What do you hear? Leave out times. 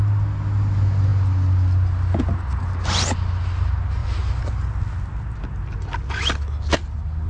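Handling noise from fitting wooden target sticks into a lifter's clamp bracket.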